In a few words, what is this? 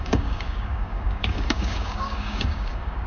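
wire cutters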